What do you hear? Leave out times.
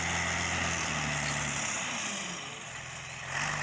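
Randon RK 430B off-road dump truck's diesel engine running steadily while the truck tips its load of earth.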